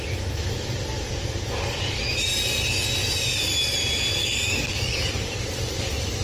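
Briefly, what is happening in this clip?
Steady low outdoor background rumble.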